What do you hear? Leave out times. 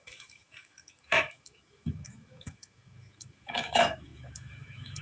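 Sharp metallic clinks and knocks from a hand-lever citrus juicer being worked.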